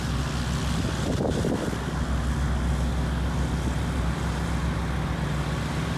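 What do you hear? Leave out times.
GA8 Airvan single-engine bush plane taxiing, its piston engine and propeller droning steadily at taxi power.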